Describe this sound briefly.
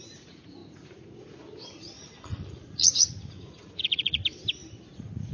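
Male Van Hasselt's sunbird (kolibri ninja) calling in a long series of short bursts: sharp, very high chirps and short downward-sliding whistles.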